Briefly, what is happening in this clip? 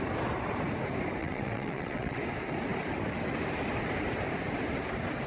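Steady noise of sea surf on the shore mixed with wind on the microphone, with no distinct events.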